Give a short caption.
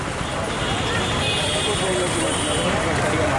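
Street noise of a marching procession: a mix of many people's voices and passing traffic, loud and steady, with no single voice standing out.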